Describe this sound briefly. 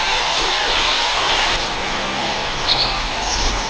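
Steady rushing of a river heard through the forest.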